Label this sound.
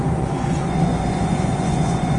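electrocautery unit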